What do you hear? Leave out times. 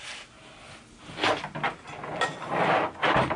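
Handling noise from a partly assembled Creality Ender 3 3D printer's aluminium-extrusion frame being lifted and turned on a workbench.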